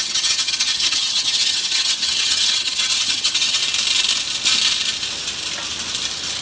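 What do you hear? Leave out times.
MWCA Mini Wrap candy-wrapping machine running with hard candies: a loud, dense rattle of candies on the feed hopper and rotary feed disc over a low motor hum.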